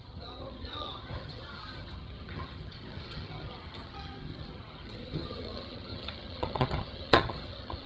介壽獅子市場, Nangan Township - In the market
In the market, Traffic Sound
連江縣, 福建省 (Fujian), Mainland - Taiwan Border, October 2014